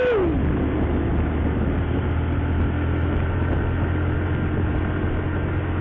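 Motorcycle engine running steadily at cruising speed, with road and wind noise, as picked up by a camera mounted on the bike. A brief rising-and-falling tone sounds in the first moment.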